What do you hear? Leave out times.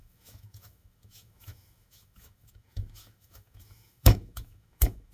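Hands rolling a lump of moist clay into a log on a wooden tabletop.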